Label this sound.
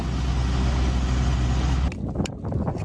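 excavator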